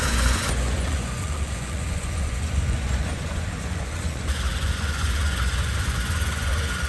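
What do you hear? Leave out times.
Mitsubishi BD2G bulldozer's diesel engine running steadily, with a deep steady rumble and a thin high whine that comes and goes.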